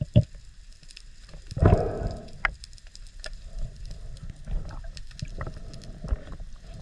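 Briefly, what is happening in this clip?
Underwater sound heard through a submerged camera.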